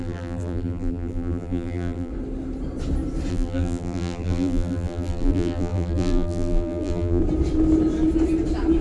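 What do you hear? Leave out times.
Inside an EN57 electric multiple unit under way.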